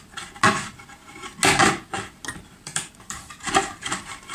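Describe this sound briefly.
Thin plastic handle strips cut from a fabric softener bottle being worked and pierced with an awl: irregular clicks, crackles and scratches of plastic, with a few sharper snaps.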